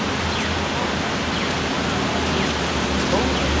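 Steady outdoor city background noise: an even hiss over a constant low hum, with faint voices from the crowd. A voice says "next" at the very end.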